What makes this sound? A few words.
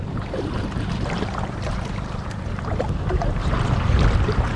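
wind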